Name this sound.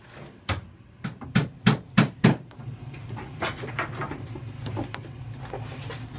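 knocks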